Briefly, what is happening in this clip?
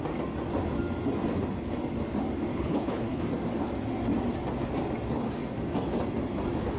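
KiHa 47 diesel railcar running, heard from inside its passenger cabin: a steady drone of engine and wheels on the rails.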